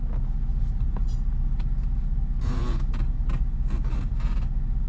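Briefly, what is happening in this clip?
Boat engine idling with a steady low hum, overlaid by scattered small clicks and taps from a tablet and its holder being handled.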